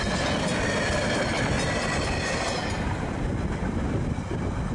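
Freight train of empty log wagons rolling over a level crossing, wheels clattering on the rails with steady high-pitched tones above the rumble. About three seconds in, as the last wagon clears, the high tones fade and a lower rumble remains.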